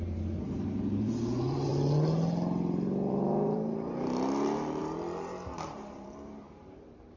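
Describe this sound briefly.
Fire engine's diesel running steadily.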